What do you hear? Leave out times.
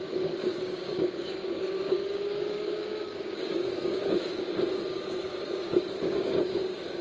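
Vehicle cabin noise while driving at road speed.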